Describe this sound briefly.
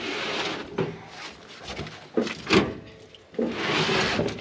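Rusty old motorcycle being lifted and dragged onto a steel trailer: several knocks with stretches of scraping, and dry vines tangled on the bike rustling.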